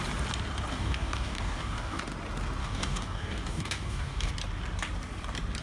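Brass HO-scale Great Northern Q-1 2-10-2 model steam locomotive running on track: a low, steady rumble of the running gear with irregular light clicks from the wheels on the rails.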